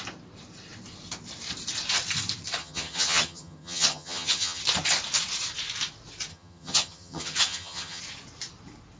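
Paper template being peeled by hand off a scroll-sawn MDF cut-out: faint, irregular rustling and tearing in short scrapes, with small pauses between pulls.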